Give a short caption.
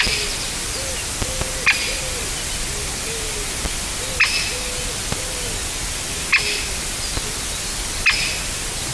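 A woodpecker calling close by.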